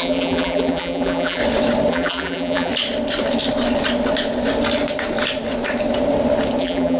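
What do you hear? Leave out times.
Close-miked eating of king crab claws in butter sauce: wet squishing and chewing with many sharp clicks and taps from the shells and utensils as the meat is worked out. A steady hum runs underneath.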